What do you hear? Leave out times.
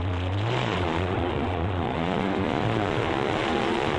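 Monster truck's supercharged V8 engine revving hard, its pitch rising and falling as the throttle is worked through a turn and a ramp launch. Very loud throughout.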